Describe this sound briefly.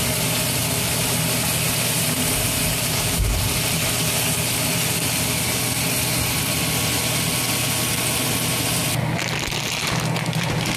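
Shrimp sizzling in a frying pan over a steady low hum.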